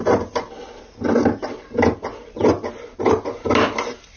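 Metal scissors cutting through cotton cloth in a series of separate snips, about one every half second to second, the loudest near the end.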